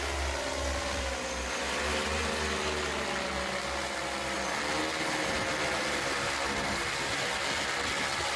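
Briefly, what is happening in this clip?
Rotors of a large agricultural spraying drone running loud, a deep hum with a whine that rises and falls as the rotor speed changes during take-off and flight.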